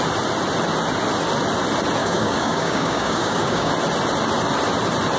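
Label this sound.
background noise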